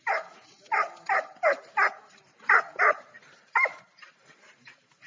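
Young Serbian tricolour hound barking repeatedly at a wild boar, about eight sharp barks in quick, uneven succession over some four seconds, then a short lull near the end.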